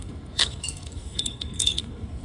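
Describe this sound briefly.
Walnuts being cracked with a brass pestle on a brass tray.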